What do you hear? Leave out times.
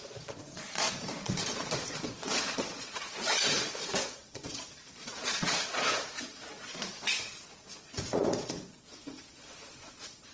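Packaging being handled as a three-burner drop-in cooktop is unboxed: clear plastic wrap crinkling, styrofoam end caps rubbing and cardboard flaps shifting, in irregular rustles.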